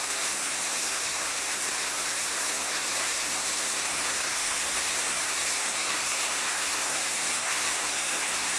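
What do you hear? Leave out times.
Creek water sheeting and running down over a bare rock face, a steady, even rush of flowing water.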